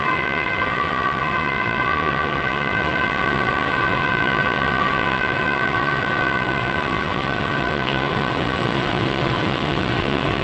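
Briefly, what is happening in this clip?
Jet airliner engines running.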